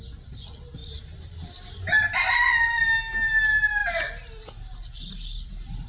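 A rooster crowing once: a single drawn-out call of about two seconds that starts a little over one and a half seconds in and falls slightly in pitch at the end.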